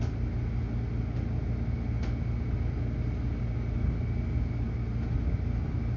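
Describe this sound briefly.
Steady low machine hum with a faint high whine over it, like room air-conditioning or gym equipment running. A few light knocks and taps come through it.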